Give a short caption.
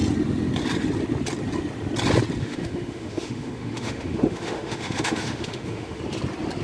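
Motor traffic running steadily. Over it come scattered short clinks and knocks of a plastic scoop digging into ice cubes in a cooler and tipping them into a plastic cup.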